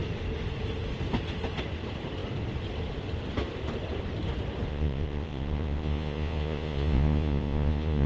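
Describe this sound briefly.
Passenger train running along the track: a steady rolling rumble from the carriages.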